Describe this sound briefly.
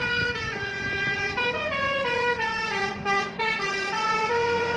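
An intercity coach sounds a telolet horn, a multi-note air horn that plays a quick tune of stepped notes almost without a break. Under it is the coach's engine rumble as it goes past.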